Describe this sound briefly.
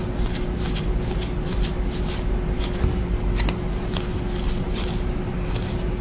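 A stack of hockey trading cards being flipped through by hand, each card slid off the front of the pile, giving a run of quick, irregular soft clicks and flicks. A steady low hum sits underneath.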